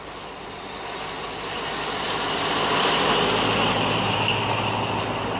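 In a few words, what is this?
passenger train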